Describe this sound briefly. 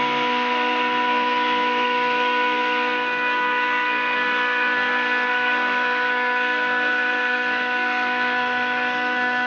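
Fritsch Pulverisette 19 universal cutting mill running while sample is fed into its funnel: a steady, loud machine hum made of several held tones over a rushing noise of material being cut.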